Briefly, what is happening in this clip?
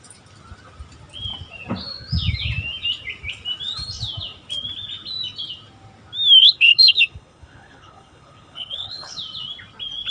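Oriental magpie-robin, a young male, singing.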